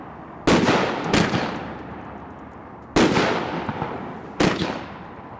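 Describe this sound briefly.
Flashing Fireworks "Release The Beast" 12-shot, 500 g firework cake firing.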